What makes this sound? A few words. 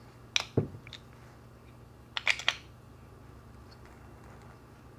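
cartridges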